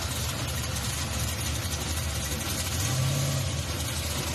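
Chevrolet Caprice convertible donk's engine idling steadily, with a brief rise in the engine sound about three seconds in.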